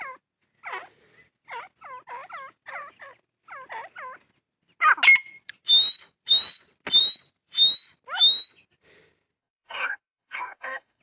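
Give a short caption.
Female grey francolins calling: bursts of short, sharp, rising notes.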